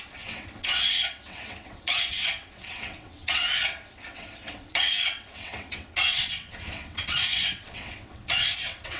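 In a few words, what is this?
ratchet wrench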